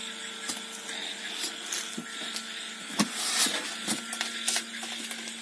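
A steady electrical hum, with a few soft rustles and knocks of handling. The loudest is a knock about three seconds in, as the styrofoam lid of a homemade egg incubator is set in place.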